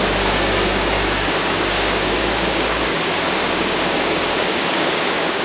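Steady rush of a fast river flowing over shallow, rough water.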